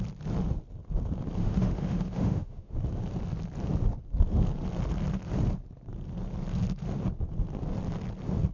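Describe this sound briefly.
Metallic mesh scrubbing sponges rubbed and scratched directly over a microphone, loud and scratchy with a heavy rumble from the contact, in strokes with short pauses.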